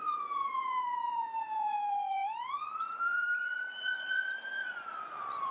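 Police siren wailing: one tone slides slowly down, climbs back up about halfway through, then slides down again.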